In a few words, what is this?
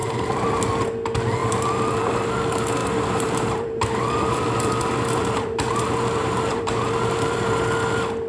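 food chopper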